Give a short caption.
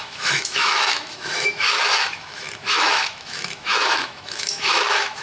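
Metal spoon pressing and scooping into packed dry cornstarch.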